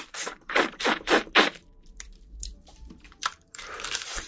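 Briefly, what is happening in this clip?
Close-miked eating of soy-marinated raw crab: crunching and wet squishing as the shell and legs are bitten and the meat is sucked out.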